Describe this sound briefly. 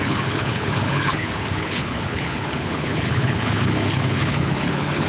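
Steady engine noise, with a few sharp clicks as plastic lids are pressed onto drink cups.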